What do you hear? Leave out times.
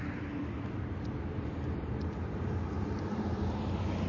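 Road traffic: several vehicles passing one after another over a steady low rumble.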